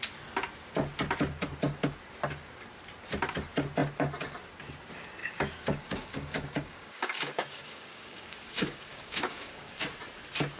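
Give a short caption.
Large kitchen knife chopping fresh green herbs on a wooden cutting board: quick, sharp chops in uneven runs, the blade knocking against the board.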